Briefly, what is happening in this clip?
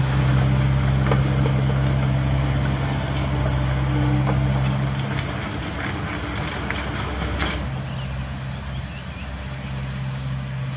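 CAT 307E2 mini excavator's diesel engine running at a steady pitch, louder in stretches as the hydraulics take load while digging.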